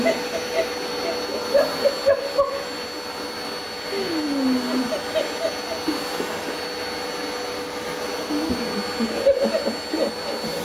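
Canister vacuum cleaner running steadily with a high whine, its brush nozzle drawn over a cat's long fur. A few short knocks come about two seconds in and again near the end.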